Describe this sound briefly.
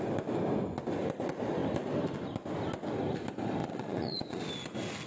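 Multi-shot consumer fireworks firing in rapid succession: a dense, continuous run of pops and crackling bursts.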